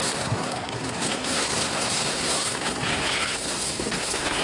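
Hands digging into a pebble beach, smooth stones scraping and clattering against each other in irregular bursts.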